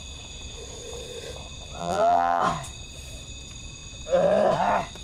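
Two drawn-out wordless vocal exclamations from men who have just sipped coffee, the first about two seconds in and the second near the end, each falling in pitch. A steady high-pitched insect chorus runs underneath.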